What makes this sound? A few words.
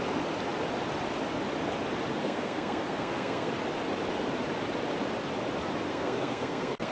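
stream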